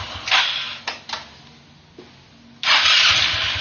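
Suzuki Skywave scooter's four-stroke single, running on a newly fitted carburetor, dies away within the first second. After a couple of short clicks and a quiet spell, the electric starter cranks it near the end and it catches at once and idles.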